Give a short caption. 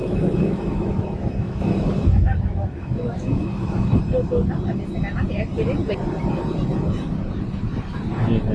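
Steady mechanical rumble and hum with a faint high whine, from a jet bridge and a parked airliner during boarding, with footsteps and rolling luggage mixed in.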